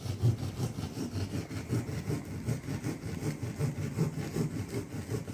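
Utility knife sawing through a ceiling tile around a round template, a rasping scrape repeated in quick back-and-forth strokes, about three a second, cutting the mounting hole.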